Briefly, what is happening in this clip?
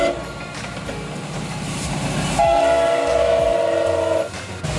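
Freight diesel locomotive's multi-note air horn sounding repeated blasts for a grade crossing.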